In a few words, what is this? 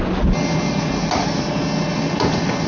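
click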